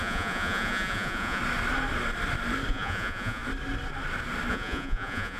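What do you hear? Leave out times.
A motorboat engine idling low.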